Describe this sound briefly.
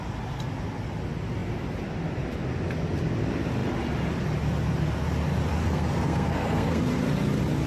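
Steady road traffic noise, a continuous low rumble of passing vehicles, with a few faint clicks of a knife on fruit and a cutting board.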